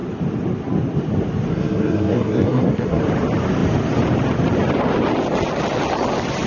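Wind buffeting the microphone of a camera in a moving car, over the steady noise of the car on the road. The rush gets a little louder about one and a half seconds in.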